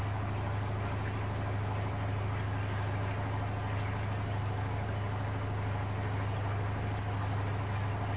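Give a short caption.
Wooden Lyman cruiser's engine running steadily under way, a loud low drone heard from inside the cabin.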